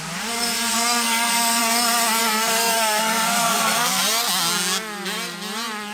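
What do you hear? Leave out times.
Motocross motorcycle engines revving and easing off on a dirt track, the pitch rising and falling with the throttle.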